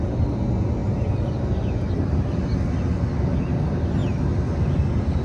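Steady low rumble from a commercial heat pump's outdoor unit, with a few faint bird chirps over it.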